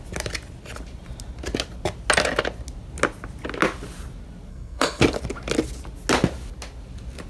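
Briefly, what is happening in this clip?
Plastic VHS clamshell cases and cassettes being handled.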